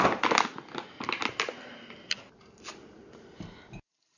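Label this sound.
water tap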